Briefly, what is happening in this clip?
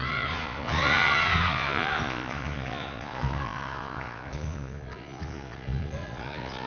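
Indoor volleyball rally: repeated thuds of the ball being served, hit and bouncing on the hardwood court, echoing in a large gym.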